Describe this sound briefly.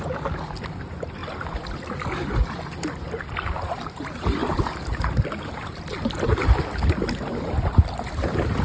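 Kayak paddle strokes in river water: the blades dip and splash irregularly.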